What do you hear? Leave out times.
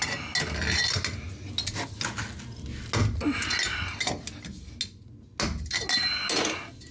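Socket ratchet wrench working a brake caliper bolt.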